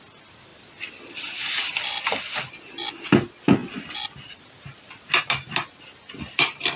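Polyurethane foam gun being worked as it is tested with cleaner after its stuck ball valve was freed: a short hiss about half a second in, then sharp metallic clicks and knocks from the trigger and gun body, two loud ones followed by a quicker string.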